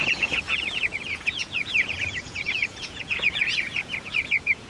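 A flock of young Cornish cross meat chicks peeping nonstop, many short high peeps overlapping one another.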